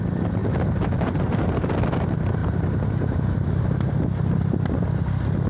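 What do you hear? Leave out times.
Motorcycle running steadily on the move, heard from the pillion seat, under a heavy rumble of wind on the microphone.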